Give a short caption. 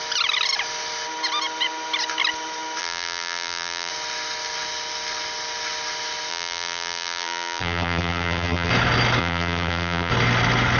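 Metal lathe starting up and running, turning a small part in its chuck during a roughing cut: a steady motor hum with cutting noise.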